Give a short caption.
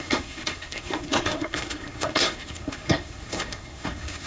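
Hand tools and small metal parts clicking, tapping and scraping as a moped's handlebar brake lever, throttle grip and cables are taken apart.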